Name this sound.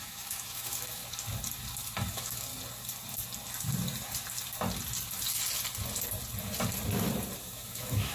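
frying food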